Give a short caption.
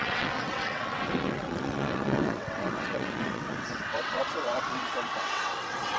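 Kingtech K140 model turbine of an F1 Fortune RC jet running as the jet flies around overhead. Its sound swells and fades with each pass.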